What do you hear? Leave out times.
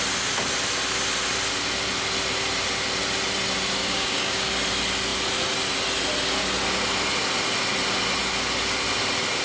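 Guild International MEL laser coil-joining welder running, a steady industrial hiss and hum throughout.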